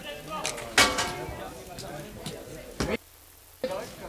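Indistinct voices of players and spectators on the court, with a sharp knock about a second in, the loudest sound, and a few lighter clicks. The sound drops out briefly near the end.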